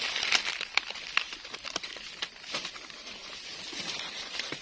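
Dry leaf litter crackling and rustling in irregular snaps as hands push through it on the forest floor to pick mushrooms.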